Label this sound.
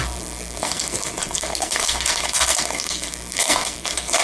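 card pack wrapper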